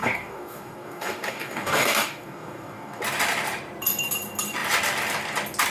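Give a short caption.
Small hard objects clinking and clattering as they are handled and set down.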